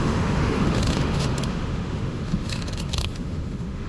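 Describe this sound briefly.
A knife cutting a fillet from a tailor, with a few short crunching clicks, over a steady low rumbling noise.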